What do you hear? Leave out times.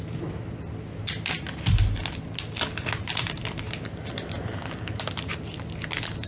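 Foil trading-card pack wrappers being torn open and crinkled, with cards rustling in the hands.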